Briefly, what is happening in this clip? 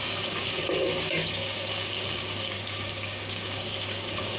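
Onion and ginger-garlic paste sizzling steadily in ghee in a metal pot, with chopped tomatoes just added. A metal ladle stirs and knocks against the pot.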